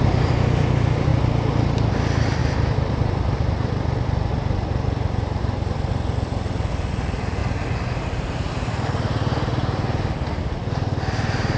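Motorcycle riding noise picked up by a phone headset microphone inside the rider's helmet: a steady low rumble of engine and passing air.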